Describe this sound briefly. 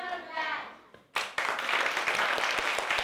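A group of people applauding.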